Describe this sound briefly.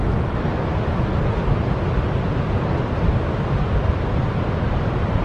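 Steady rush of river water running over rocky rapids, with wind buffeting the microphone.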